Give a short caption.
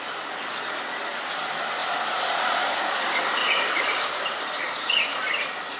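City street ambience: a steady hum of traffic with small birds chirping in short runs several times.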